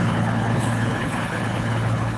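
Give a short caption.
A train passing close by, its wheels clattering over the rail joints in a dense run of clicks.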